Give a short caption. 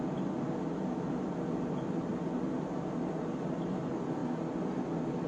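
Steady whirring of test-equipment cooling fans.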